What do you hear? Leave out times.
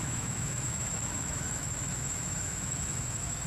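Steady forest ambience.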